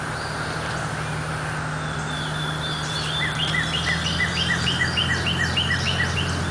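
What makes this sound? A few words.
bird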